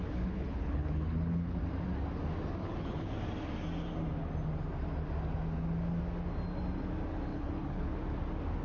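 Open-top sightseeing bus driving through city traffic, heard from the open upper deck: a steady low rumble with an engine hum that shifts a little in pitch.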